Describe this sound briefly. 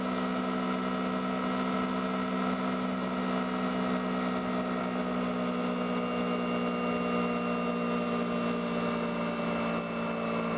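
A 2010 Kawasaki Ninja 250R's parallel-twin engine accelerating through the gears.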